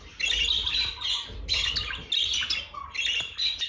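Budgerigars chattering: about five short bursts of scratchy chirps and squawks with brief pauses between them.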